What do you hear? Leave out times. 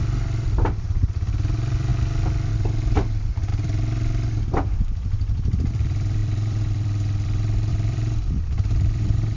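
Yamaha Bear Tracker ATV's single-cylinder engine running steadily at low speed as the quad is eased up a ramp onto a minivan roof.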